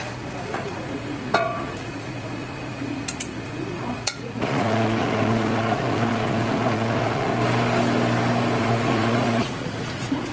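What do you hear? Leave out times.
A few sharp clinks of a ladle in a pot.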